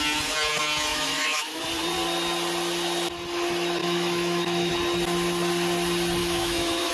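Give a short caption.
Electric benchtop thickness planer running as cedar boards are fed through it, a steady motor whine with chip noise.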